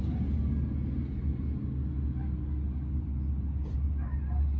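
Dump truck engine running with a low, steady rumble, with one sharp click about four seconds in.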